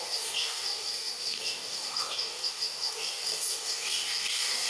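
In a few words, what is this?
insect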